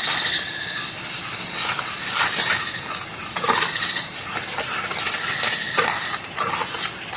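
Wire whisk beating eggs and sugar in a stainless steel bowl, scraping and clinking against the metal in quick, irregular strokes.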